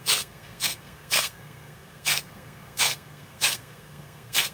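Aerosol paint spray hissing in seven short bursts, roughly half a second to a second apart, as thin coats of paint are dusted on.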